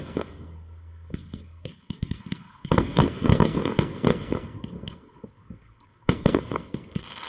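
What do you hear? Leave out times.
Fireworks display.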